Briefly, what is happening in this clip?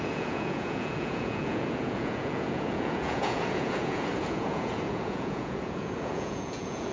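New York subway trains running through the station: a steady rumble and rattle with a high whine from a moving R160 train.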